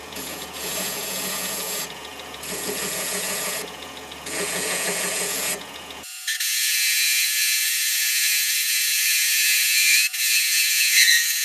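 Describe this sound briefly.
Atlas 618 bench lathe running as it turns a cast-iron back plate.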